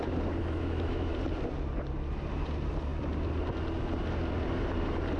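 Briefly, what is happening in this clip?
Yamaha Fascino scooter's engine running steadily under way, with wind buffeting the microphone.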